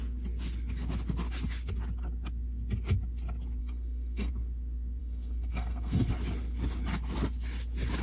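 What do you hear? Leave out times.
Hands handling trailer-wiring leads and connectors, with rustling and scattered sharp clicks from a hand wire-stripping tool, over a steady low hum.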